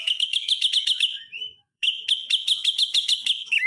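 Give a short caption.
White-rumped shama singing loudly: long runs of rapid, stuttering repeated notes, broken by a few short pauses.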